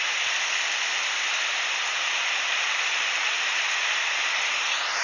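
Steady hiss of a heavy downpour and rushing floodwater.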